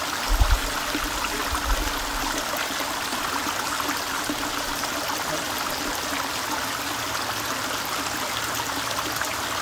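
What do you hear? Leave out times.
Shallow stream running steadily over flat rock, a constant water rush.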